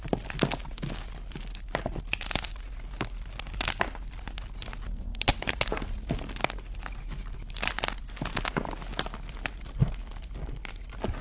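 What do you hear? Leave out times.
Dip-dyed gym chalk blocks being snapped and crushed by hand: a dense run of irregular sharp cracks and crunches over continuous powdery crumbling.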